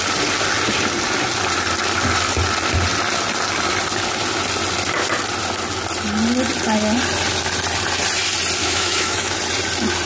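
Raw chicken pieces in barbecue-sauce marinade frying in a nonstick pan: a steady sizzle with a few soft knocks. The sizzle swells briefly about eight seconds in.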